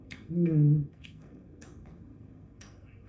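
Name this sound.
cutlery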